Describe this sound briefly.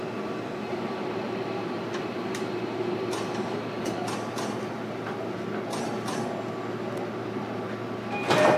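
Steady interior noise inside a JR Kyushu 305 series EMU motor car, with a few scattered clicks.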